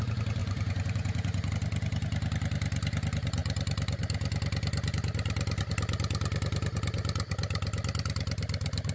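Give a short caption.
Yamaha Dragstar 650 bobber's air-cooled V-twin idling through heat-wrapped custom exhaust pipes, with an even, pulsing beat.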